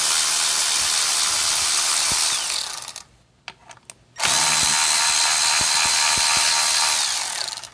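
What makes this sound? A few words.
power ratchet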